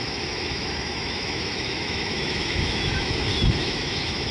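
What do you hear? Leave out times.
Bush ambience: a steady high insect drone with many short, high chirps scattered through it, and a few low thumps.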